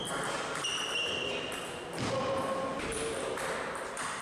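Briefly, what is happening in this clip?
Table tennis balls clicking off rubber paddles and the table in a rally.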